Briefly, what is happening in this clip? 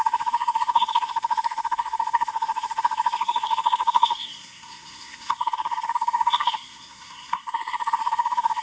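Takur bukit barbet calling.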